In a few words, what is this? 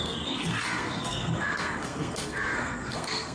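crow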